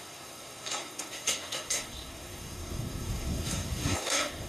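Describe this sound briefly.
Wire-mesh live cage trap being handled and set.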